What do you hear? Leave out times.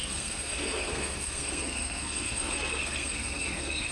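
Steady insect chorus in tropical forest: two unbroken high-pitched tones over a faint background hiss.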